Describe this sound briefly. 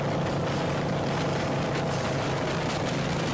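Engine running steadily at highway cruising speed, with heavy wind rushing over the microphone.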